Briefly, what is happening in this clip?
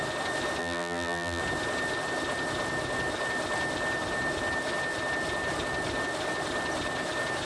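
Diesel engine of a TEM2 shunting locomotive running steadily while the locomotive is under way, with a steady high-pitched whine throughout.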